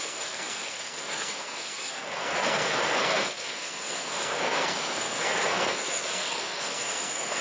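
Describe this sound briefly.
Floodwater rushing and churning over and below a dam spillway.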